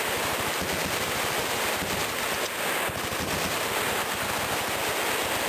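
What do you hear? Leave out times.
Many machine guns firing full-auto at once, their bursts overlapping into a continuous roll of gunfire.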